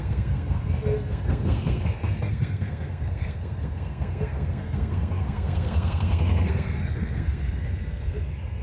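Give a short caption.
Loaded coal hopper cars rolling past.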